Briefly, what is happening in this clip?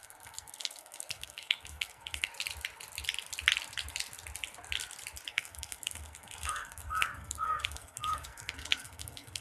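Rain falling: a steady hiss of rain with many close, sharp drips pattering throughout.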